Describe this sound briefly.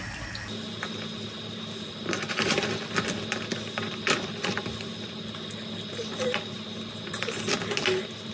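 Pot of water with cockles heating on a gas burner, a dense crackling hiss. After an abrupt cut it turns quieter: a wooden spoon stirs the cockles in the boiling water, with scattered clicks of shells and spoon against the pot over a faint steady hum.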